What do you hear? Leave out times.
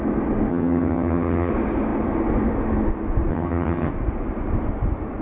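Boeing 787-8 jet engines running at low taxi thrust: a steady, even drone with a held mid-pitched hum as the airliner taxis toward the runway.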